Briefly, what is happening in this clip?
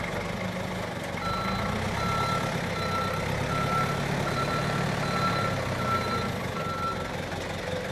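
Yale forklift engine running and revving up and down as it works at the lorry's trailer.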